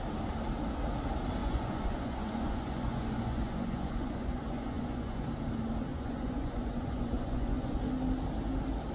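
Strong wind blowing across the microphone: a steady rushing rumble.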